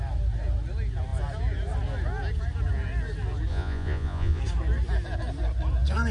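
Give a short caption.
1967 Chevrolet El Camino's engine running as the car pulls slowly away, with wind gusting on the microphone. Crowd chatter follows as the engine fades.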